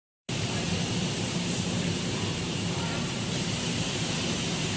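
Pressure washer spraying water onto a semi truck: a loud steady rushing hiss with a low hum under it, starting abruptly about half a second in.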